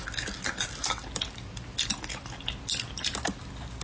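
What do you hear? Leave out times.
Close-miked chewing and biting on spicy rabbit head, with many irregular small crunches and wet mouth clicks. The meat has gone dry and chewy.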